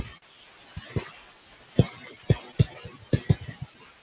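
Stylus writing on a tablet screen: a string of about a dozen short, irregular taps and knocks as the pen strikes and lifts off the glass.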